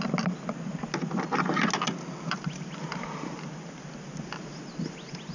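Sharp clicks and knocks, clustered in the first two and a half seconds and then down to a few faint ticks: a hooked largemouth bass and its plastic Hula Popper surface lure being handled in a kayak.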